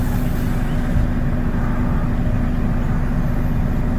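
Car engine running, heard from inside the cabin: a steady low rumble with a constant hum.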